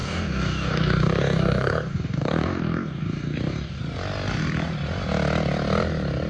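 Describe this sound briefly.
Motorcycle engine running, with its pitch shifting up and down.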